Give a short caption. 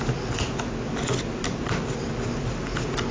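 A handful of light, irregular clicks and taps: a screwdriver and fingers working screws into the plastic throttle handle housing of a Ryobi string trimmer.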